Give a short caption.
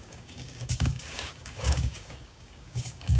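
A sheet of paper being folded and creased by hand: irregular rustles and crinkles, with soft dull knocks as the hands press the folds down on a board beneath.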